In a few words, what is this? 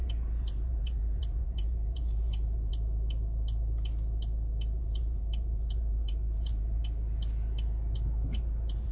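turn signal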